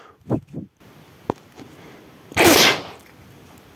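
A PVC-pipe blowgun fired at a balloon: a hard puff through the pipe and the balloon bursting, one loud sharp burst about two and a half seconds in. A few faint knocks come before it.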